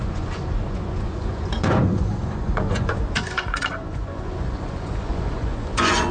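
Knocks and clinks of cooking gear at a Blackstone flat-top griddle: a loud knock about two seconds in as the glass olive-oil bottle is set down, then a few light metallic clinks. Near the end a metal spatula starts scraping across the oiled steel griddle top, over a steady low rumble.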